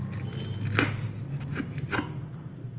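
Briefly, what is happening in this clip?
A small screwdriver tip scraping and clicking against a small wooden box, with a series of light knocks as the box is turned and put down on a tile floor. A steady low hum runs underneath.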